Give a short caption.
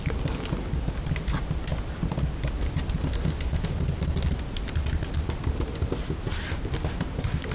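Long fingernails tapping and scratching on an Acer Aspire 3 laptop's plastic palm rest and keyboard keys: a quick, irregular patter of small clicks over a low rubbing of the hand on the plastic.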